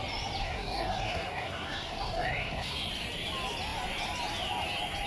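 A chorus of caged zebra doves with other birds: low, repeated cooing notes under many overlapping high chirps and whistles, over a steady low background noise.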